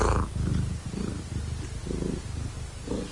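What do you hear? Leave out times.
Long-haired tabby cat purring close to the microphone.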